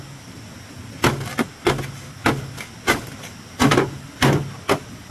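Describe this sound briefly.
Machete chopping and knocking green bamboo poles: a run of sharp, irregular wooden knocks in clusters, with a few short pauses between them.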